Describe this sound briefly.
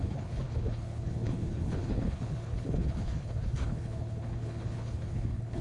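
A sailboat's auxiliary engine running steadily, a low drone with a steady hum, while wind buffets the microphone and water rushes past the hull.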